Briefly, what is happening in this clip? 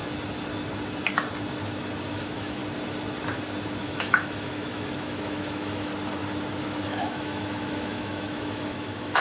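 Clinks of a glass lid and utensils against an enamel-coated cooking pot, a few sharp knocks spread through, over a steady mechanical hum.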